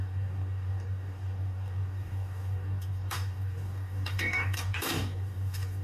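Kitchenware being handled: a sharp knock about three seconds in, then a few clinks and knocks with brief ringing tones, the loudest just after five seconds, over a steady low hum.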